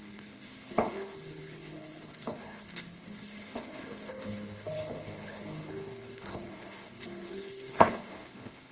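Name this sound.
frying pan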